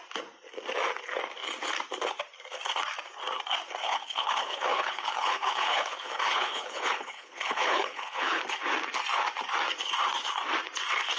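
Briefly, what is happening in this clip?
Refrozen ice balls crunching as they are bitten and chewed close to a clip-on microphone: a steady run of sharp, crackling crunches.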